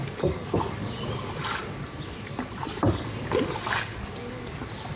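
A boatman's paddle dipping and pulling through still lake water beside a small wooden boat, in a few irregular strokes with sharp splashes or knocks. The loudest stroke comes about three seconds in.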